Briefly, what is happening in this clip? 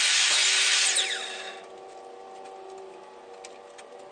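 Sliding miter saw cutting notches into two clamped red oak gunwale strips.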